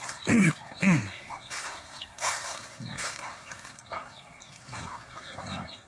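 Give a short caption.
Chickens clucking.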